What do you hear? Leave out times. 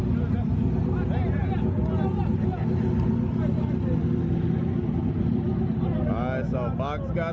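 A box Chevy's engine idling steadily and loudly close by, with people talking around it.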